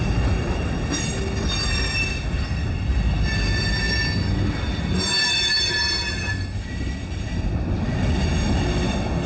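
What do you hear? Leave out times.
Freight train cars (tank cars and coil cars) rolling past on a curve with a steady rumble.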